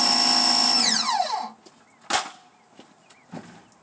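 Pressure washer running with a steady high whine, then shut off about a second in, its pitch sliding down as the motor winds down. A single sharp click follows.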